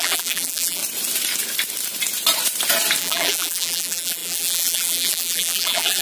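Small anchovies sizzling and crackling in hot frying oil, with a utensil scraping and stirring through the pan several times as they are scooped out to drain.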